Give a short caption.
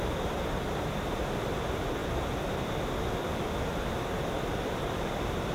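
Steady, even outdoor ambience like a soft hiss.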